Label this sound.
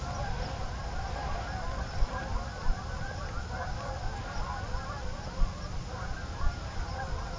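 geese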